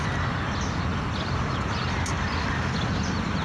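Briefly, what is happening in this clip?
Outdoor ambience: a steady low rumble of wind on the microphone, with small birds chirping in many quick falling notes.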